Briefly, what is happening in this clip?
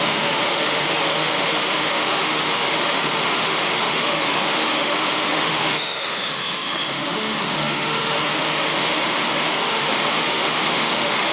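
Benchtop table saw running steadily and crosscutting fir boards on a crosscut sled.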